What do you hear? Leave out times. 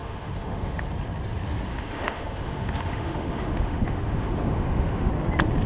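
Mountain bike riding a dirt singletrack: wind buffeting the microphone over the rumble of the tyres rolling on dirt, with scattered sharp clicks and rattles from the bike over bumps. A faint steady high tone sits underneath.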